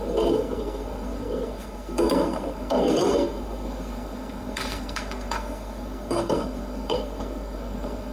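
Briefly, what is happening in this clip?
Raw eggs being set one by one into a glass jar: scattered light clinks and taps of eggshell against glass.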